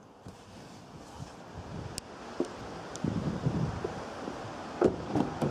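Rustling and handling noise from a handheld camera on the move, starting quiet and slowly growing louder, with a few light clicks, among them a car door being opened.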